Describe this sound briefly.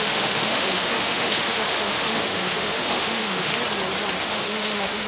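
Steady rain sound, an even hiss throughout, with a faint voice wavering underneath it.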